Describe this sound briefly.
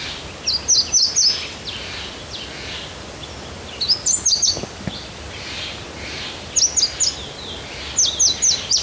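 Red warbler singing.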